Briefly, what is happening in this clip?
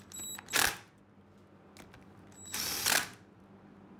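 Cordless drill with a socket extension running bolts down into a transmission case in short runs.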